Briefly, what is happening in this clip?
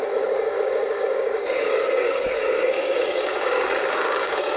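Heng Long Panzer III RC tank's sound unit playing its simulated engine running: a steady, rattling drone through a small speaker.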